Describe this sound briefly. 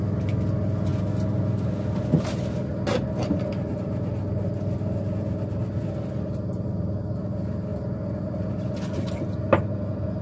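Steady hum of a small boat's engine running.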